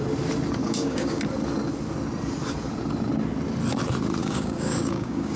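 Domestic cat purring steadily, close to the microphone. A few sharp knocks and rustles come as its fur brushes the camera, about half a second in and again about three and a half seconds in.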